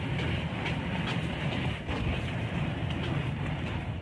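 Steady low rumble of wind buffeting a handheld phone's microphone, with a few light clicks; it cuts off suddenly at the end.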